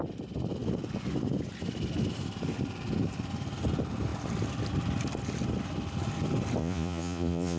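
Small engine running steadily at idle: a continuous low rumble with a faint steady whine.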